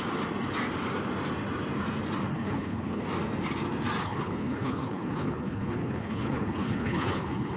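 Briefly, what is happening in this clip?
Double-stack intermodal freight train's well cars rolling past close by: a steady rumble of steel wheels on rail with scattered wheel clacks.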